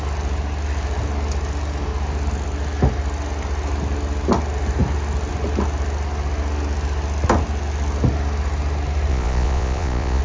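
Comforter being shifted around by hand inside a clothes dryer drum, with several short knocks and bumps against the drum, over a steady low machine hum.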